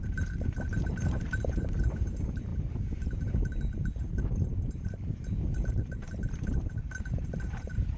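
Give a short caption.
Mountain bike ridden fast down a rocky dirt trail: a continuous rumble of wind and tyres, with constant knocking and rattling of the bike over rocks and ruts. A steady high ringing tone runs throughout.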